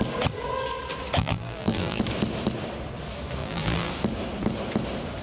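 Airsoft gunfire in an indoor arena: sharp, irregular single cracks, about three a second, from shots and BBs striking barricades.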